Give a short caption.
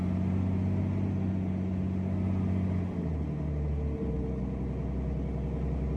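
Mercedes-Benz O305 city bus with its OM707 diesel engine, heard from inside the cabin while under way.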